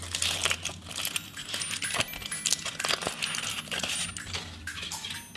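Foil wrapper crinkling and crackling in many quick, irregular bursts as it is peeled off a chocolate surprise egg.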